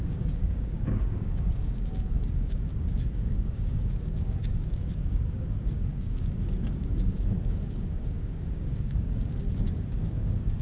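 The layers of a MoYu AoShi WR M 6x6 speedcube being turned quickly, making rapid, irregular plastic clicks and clacks. Underneath runs a steady low rumble from the large hall.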